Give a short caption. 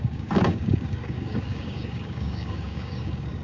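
Boat motor running steadily at low speed, with a few short knocks.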